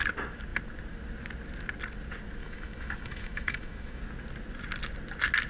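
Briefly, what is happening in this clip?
Scattered light clicks and clinks of a plastic Blythe doll head and glass beads being handled, over a faint steady hiss.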